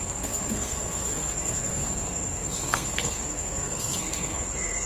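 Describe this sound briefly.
An insect's steady high-pitched trill runs without a break. Scattered short chirps sound over it, with two or three sharp clicks.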